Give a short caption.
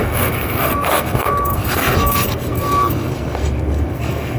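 Hands and shoes knocking and scraping on the riveted steel girders of a railroad trestle while climbing.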